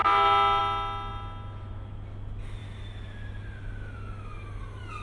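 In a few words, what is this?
train horn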